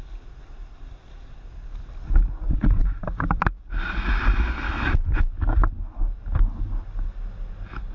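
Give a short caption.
Small outboard motor of a Craig Cat mini catamaran running at speed, under wind buffeting the microphone.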